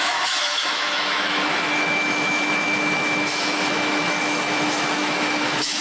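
Steady machinery noise of a hot forging line, an even rushing noise with a faint high whine and a low hum running through it.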